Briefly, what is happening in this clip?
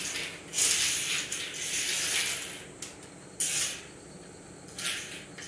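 Mini remote-control toy car driven in several short, faint bursts, its small electric motor and gears whirring briefly each time it moves.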